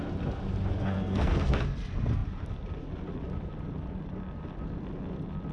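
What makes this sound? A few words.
wind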